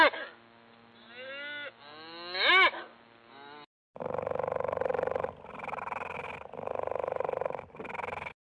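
Elk calling: three mewing calls, each rising and then falling in pitch, the first and last loud and the middle one soft. From about three and a half seconds in, a cheetah purring, a low rapid pulsing in four long stretches.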